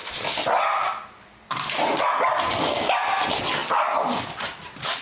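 Cockapoo barking wildly and without pause: a short burst about half a second in, then a long run of rapid, loud barks from about one and a half seconds in, the dog going nuts at a model helicopter.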